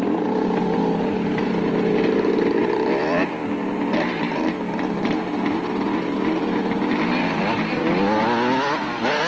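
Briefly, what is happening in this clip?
Yamaha YZ250 two-stroke dirt bike engine revving up and down over and over while being ridden, its pitch rising and falling.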